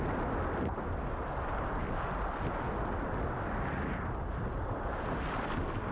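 Loud rushing of broken whitewater around a surf kayak, with wind rumbling heavily on the GoPro's microphone and splashes from paddle strokes.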